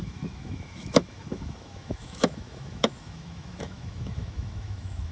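Four sharp knocks in the first half, with a fainter one after, as a knife cuts a peeled pineapple on a plastic folding table and pieces go into a plastic tub. From about the middle, a vehicle engine hums low and steady underneath.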